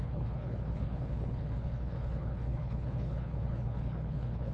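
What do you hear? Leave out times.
Diesel engine of an amphibious excavator running steadily with a deep, even drone.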